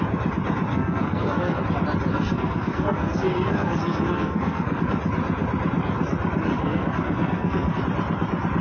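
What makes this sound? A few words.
boat engine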